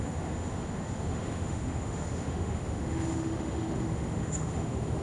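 Short, thin, high chirps of small wild songbirds scattered over a steady outdoor hush, with a low held note a little over two and a half seconds in and a quick run of chirps near the end.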